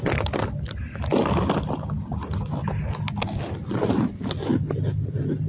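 A person crunching and chewing crisp food close to the microphone, in irregular sharp crunches, the loudest about one and a half seconds in.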